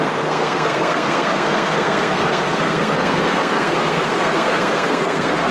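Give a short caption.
The Vartry River rushing over rocks and small rapids.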